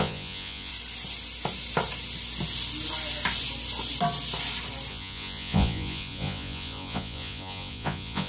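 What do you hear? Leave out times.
Ground beef frying in a pot with a steady sizzle.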